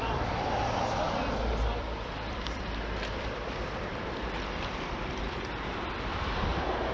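Steady wind rumble on the microphone of a camera on a moving bicycle, mixed with road noise.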